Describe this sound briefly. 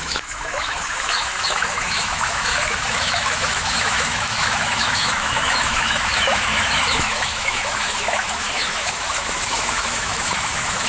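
Shallow stream water trickling over stones, with small splashes and ripples as the eels feed at the surface.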